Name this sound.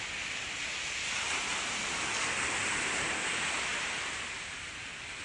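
ocean waves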